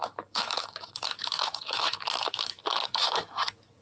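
A metallized anti-static plastic bag being pulled and torn open by hand, with irregular crinkling and crackling of the foil-like plastic.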